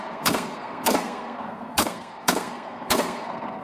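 A Sig Sauer P365 pistol fired in a quick string of about six shots, spaced half a second to a second apart, each shot trailing off into an echo.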